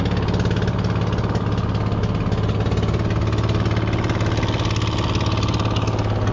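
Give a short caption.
Fishing boat's diesel engine running steadily at a constant speed, a loud even hum.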